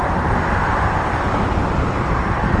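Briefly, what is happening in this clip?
Steady rushing noise of car traffic on the road alongside, mixed with a heavy low rumble of wind buffeting the moving microphone.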